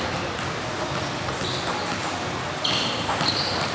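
Basketball arena ambience with a basketball bouncing on the court in the background, and a few short high squeaks about one and a half seconds in and again near the end.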